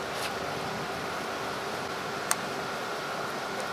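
Low steady background hiss with a faint hum and one sharp click about halfway through.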